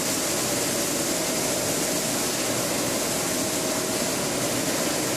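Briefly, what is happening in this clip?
LDPE blown film extrusion line running: a loud, steady machine noise with a few constant hum tones, unchanging throughout.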